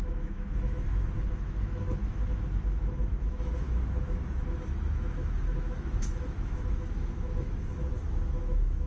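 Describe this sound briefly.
Steady low rumble of city street traffic.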